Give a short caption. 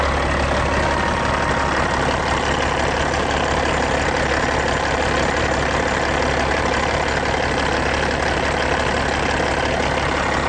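Caterpillar 3406E inline-six turbo diesel running at raised speed, its pitch stepping up and down.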